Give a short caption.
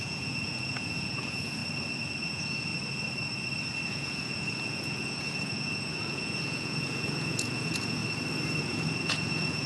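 Outdoor background noise.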